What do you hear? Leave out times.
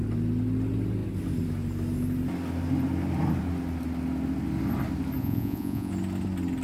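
Nissan Terrano's engine labouring under load as the truck climbs a muddy riverbank, its revs rising and falling.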